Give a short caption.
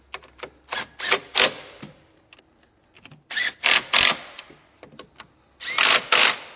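Bolts on a mini excavator's hydraulic tank cap being tightened down with a tool: a run of short, sharp mechanical bursts, several in quick pairs.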